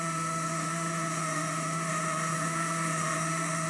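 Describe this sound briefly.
A 1/8-scale RC car's .28 nitro engine idling steadily.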